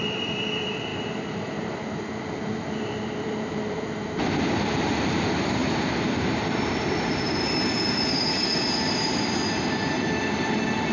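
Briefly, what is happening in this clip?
A Koleje Dolnośląskie 48WEc (Newag Impuls) electric multiple unit starts pulling out of the station. Its electric drive whines in several steady high tones that grow louder as it gathers speed.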